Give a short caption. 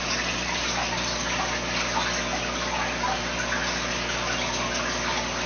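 Aquarium air bubbles rising in streams and bubbling steadily at the water surface, with a low steady hum underneath.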